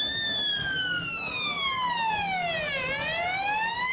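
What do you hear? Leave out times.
Police Land Rover Discovery's siren on a slow wail, its pitch rising and falling in long smooth sweeps.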